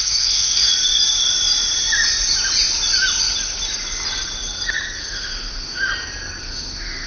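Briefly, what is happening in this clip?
Rainforest morning chorus.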